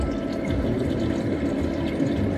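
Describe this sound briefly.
Water circulating in a reef aquarium: a steady trickling, gurgling wash of moving water.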